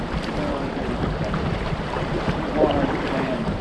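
Fast, shallow river water running over a rocky riffle around a canoe: a steady rushing wash. A person's voice is heard briefly about three seconds in.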